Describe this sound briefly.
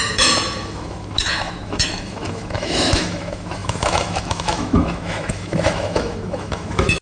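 A metal spoon clinking against a food cup and plate while someone eats.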